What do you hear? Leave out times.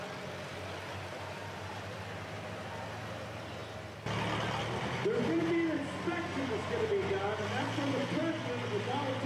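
A Model T Ford race car's four-cylinder engine running at a steady idle.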